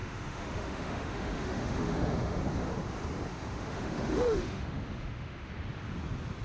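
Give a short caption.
Rough ocean surf breaking and washing in, a steady rumble with slow surges as waves come through, with wind buffeting the microphone.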